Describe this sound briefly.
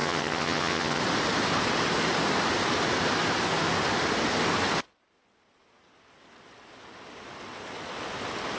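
Steady, loud rushing noise.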